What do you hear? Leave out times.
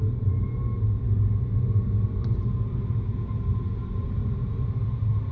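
Steady low rumble.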